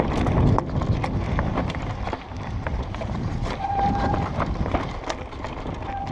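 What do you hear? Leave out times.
Mountain bike running fast down a rough forest trail: tyres crunching over loose stones and leaves, with a steady rumble and many sharp clicks and rattles from the bike over the bumps.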